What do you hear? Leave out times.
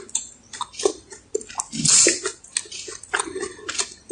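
A person chewing a mouthful of boiled corn kernels with the mouth closed.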